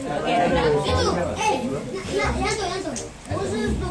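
Children and adults talking over one another, with no clear words.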